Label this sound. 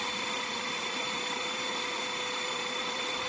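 vacuum cleaner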